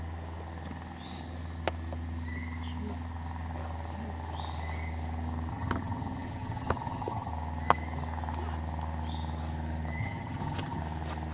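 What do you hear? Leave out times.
Steady high-pitched insect chorus, crickets trilling without a break.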